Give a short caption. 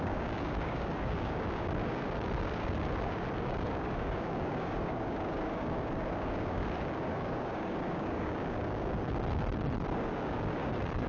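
Go-kart engine running hard and loud, close to the microphone, its pitch rising and falling as the throttle opens and closes through the corners and straights.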